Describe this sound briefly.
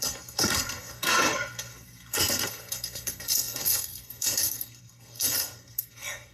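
Stainless steel colander and metal bowl clinking and rattling as a dog pushes into it with its nose and paws. The knocks are irregular.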